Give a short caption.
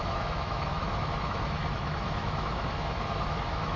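Kirovets K-700 tractor's diesel engine running steadily under way, with a newly fitted turbocharger.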